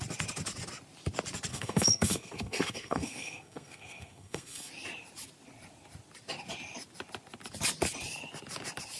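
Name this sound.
pencil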